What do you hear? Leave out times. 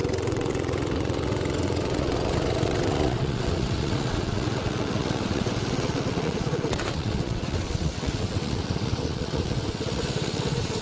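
Small go-kart engines running as karts drive round the track, their pitch rising and falling as they accelerate and pass, over a constant low rumble.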